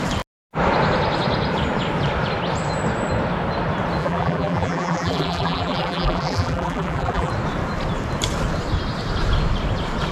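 Birds chirping in repeated short trills over a steady rushing outdoor background noise, broken by a brief dropout to silence just after the start.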